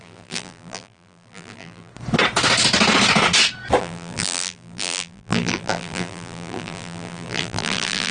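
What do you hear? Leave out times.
MIG welder tack welding 16-gauge sheet-steel channel.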